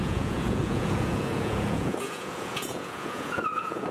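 Road traffic rumbling past, dropping away about halfway through, then a couple of sharp clinks of a serving spoon against steel food pots.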